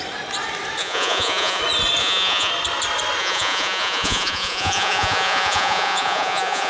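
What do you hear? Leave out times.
Basketball game sound from the arena: a ball bouncing on the court with short knocks, over crowd noise.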